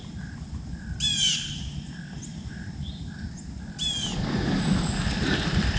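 A bird calling twice, a short falling call about a second in and another about two seconds later, over quiet woodland background.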